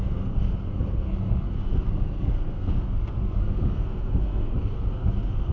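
Steady road and engine rumble inside a car travelling at about 90 km/h on a rain-soaked motorway, with tyres hissing on the wet surface.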